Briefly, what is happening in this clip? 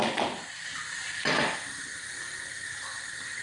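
Pots-and-pans clatter: scattered knocks and clinks against an aluminium saucepan of milk on a gas stove, over a steady faint hiss.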